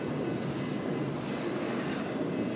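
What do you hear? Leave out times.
A train's cars rolling past close by: a steady rumble with steel wheels clicking over rail joints.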